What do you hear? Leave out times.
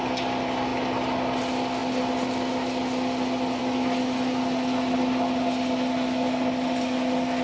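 3 HP blower pulverizer running steadily while grinding dried red chillies: its electric motor belt-drives the hammer grinding chamber and blower, giving an even, unbroken hum with a steady whine.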